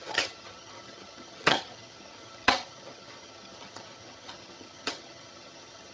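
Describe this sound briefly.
Scattered sharp clicks and light taps, about six distinct ones spread unevenly over the stretch, as vinyl wrap film is handled and pressed down flat onto a fiberglass hood.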